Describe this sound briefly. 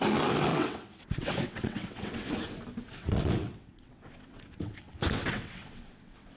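A cardboard shipping box being opened by hand: flaps and packing scraping and rustling in two spells.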